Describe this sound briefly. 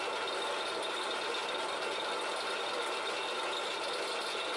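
Pillar drill running steadily while drilling holes through a metal bar held in a machine vise.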